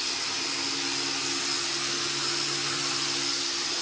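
A 125 mm angle grinder with a coarse plastic paint-stripping wheel runs steadily against a wooden boat hull, stripping the old paint, with its attached dust vacuum running. It makes a steady motor whine over the hiss of the vacuum, and the lower hum drops out briefly near the end.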